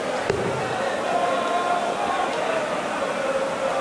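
A steel-tip dart striking a bristle dartboard, a single sharp thud about half a second in, over the steady murmur of an arena crowd.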